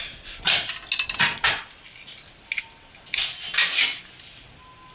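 Wire whisk beating eggs in a glass bowl: its wires clink and scrape against the glass in short, irregular bouts of strokes, with pauses between.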